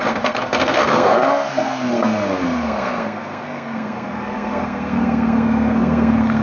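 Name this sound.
car engine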